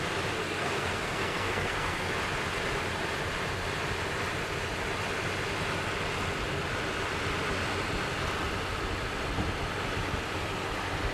The sounds of the local bakery ventilator
Région de Bruxelles-Capitale - Brussels Hoofdstedelijk Gewest, België - Belgique - Belgien, European Union, 26 March 2013, ~15:00